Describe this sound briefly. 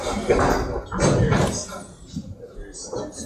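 Candlepin bowling alley sounds: knocks and clatter, fitting a returning ball rolling back along the return track and knocking into the rack, over background voices.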